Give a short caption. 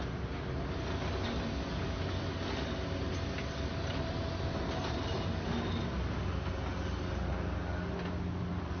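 Excavator diesel engines running under load with a steady whine, and scattered clanks and knocks of concrete rubble being moved.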